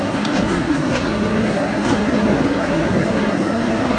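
REC TEC RT-B380 Bullseye pellet grill running on high, a steady rush of its fan and fire, with a few faint crackles from grease burning on the fire.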